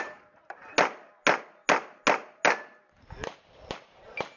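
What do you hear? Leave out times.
Semi-automatic pistol firing rapid strings of shots, many in quick pairs, with brief pauses between strings.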